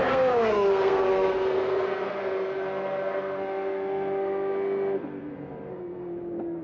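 A Ferrari's engine running at high revs as the car goes by: the pitch sweeps down about half a second in, then holds steady as it fades, and drops away sharply about five seconds in.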